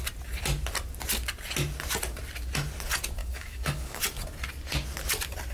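Kipper fortune-telling cards being dealt one at a time onto a lace-covered table, each laid down with a light snap about once a second, with softer card rustles in between.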